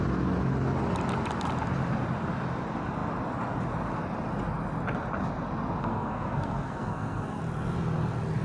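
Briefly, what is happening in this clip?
Busy road traffic: a steady mix of engine and tyre noise from passing cars and trucks, with a few brief sharp sounds here and there.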